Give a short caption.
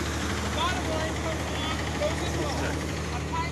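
1930s White Superpower truck tractor's engine idling steadily, freshly started for the first time in 30 years.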